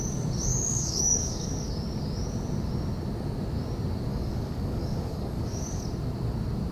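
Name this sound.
bird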